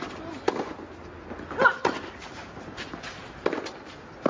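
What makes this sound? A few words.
tennis ball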